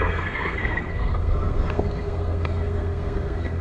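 Steady low engine drone, like a boat's motor running, with a few faint clicks.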